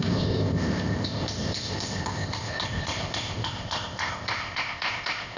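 Quick, light hammer strikes on metal, about four a second, in an even rhythm that stops near the end.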